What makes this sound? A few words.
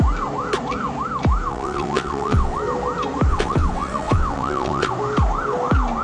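siren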